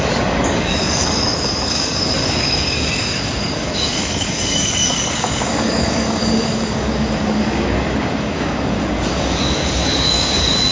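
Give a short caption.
Freight train cars rolling past on a curve.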